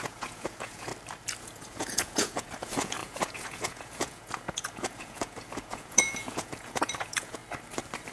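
A person chewing a mouthful of stir-fried chicken hearts close to a lapel microphone: a run of soft, irregular wet clicks and small crunches.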